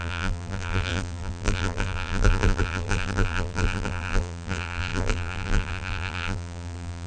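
Stylus writing on a tablet screen: a run of scratchy pen strokes and light taps as words are handwritten, fading to fainter taps near the end, over a steady low hum.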